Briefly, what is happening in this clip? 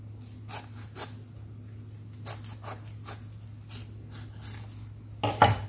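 Kitchen knife cutting around an avocado held in the hand: a string of short, scratchy cuts and scrapes through the skin.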